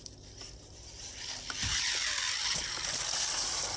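A 1/16-scale RC truck's electric motor whining as the truck runs over dry leaves and grass, loudening about two seconds in and falling in pitch as it passes close by. Two sharp knocks come from the truck hitting the ground, about two and three seconds in.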